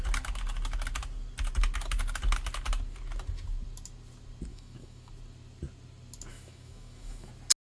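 Typing on a computer keyboard: a quick run of keystrokes for about three and a half seconds, then only a few scattered clicks.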